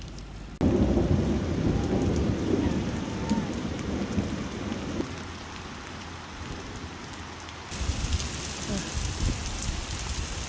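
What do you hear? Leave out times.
Steady heavy rain with thunder.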